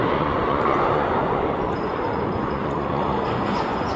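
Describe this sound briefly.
Jet engines of a Virgin Australia Boeing 737-800 on final approach, a steady rumble and hiss that slowly fades as the aircraft flies away.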